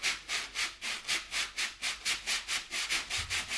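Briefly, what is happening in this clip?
A man imitating a steam locomotive pulling away, with his mouth and breath.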